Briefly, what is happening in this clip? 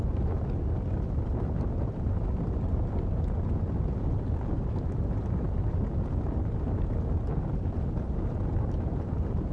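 Steady low wind noise, like a winter storm, under the faint crackle of burning wood logs.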